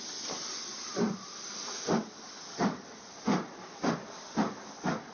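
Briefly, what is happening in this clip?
LMS Stanier 'Black Five' 4-6-0 steam locomotive 45231 starting away.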